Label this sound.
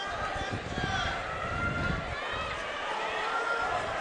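voices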